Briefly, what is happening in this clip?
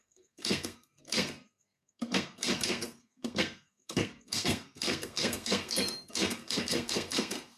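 Prima manual typewriter being typed on.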